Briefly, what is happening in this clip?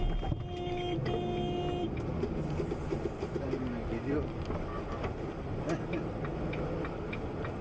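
Steady engine and road noise from a vehicle moving in traffic.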